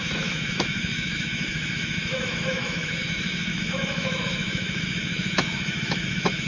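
Night insect chorus: crickets trilling in a steady high-pitched drone, over a low steady hum, with a few sharp clicks.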